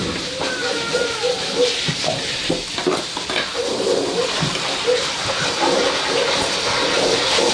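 Wood fire crackling in a small metal stove under a pot that is boiling, with sizzling and bubbling and a few sharp knocks as firewood is pushed in with tongs.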